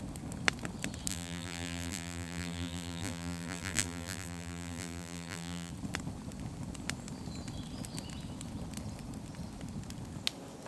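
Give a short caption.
Wood campfire crackling, with sharp pops and snaps scattered throughout.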